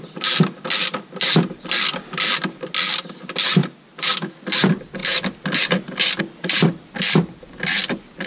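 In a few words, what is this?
ratchet wrench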